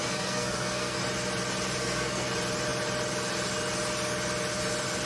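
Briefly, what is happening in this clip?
Sheet-piling rig's engine running steadily.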